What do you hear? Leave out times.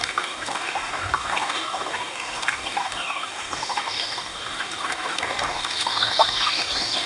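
Birds calling with repeated high trills, over a steady trickle of running water, fading in from silence.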